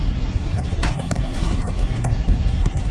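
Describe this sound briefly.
Computer keyboard being typed on: a scatter of irregular, light key clicks over a steady low hum.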